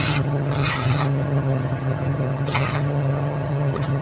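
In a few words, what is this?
spoon stirring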